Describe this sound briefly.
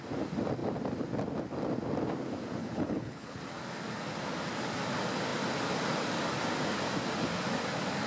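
Rough sea: heavy surf breaking and rushing against rocks, a continuous noisy roar.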